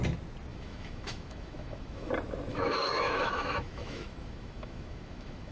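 Steel parts handled at an arbor press: a short knock just after the start, a couple of light clicks, then about a second of metal scraping and rubbing around two and a half seconds in, as the pressed-out rocker arm and sockets are moved.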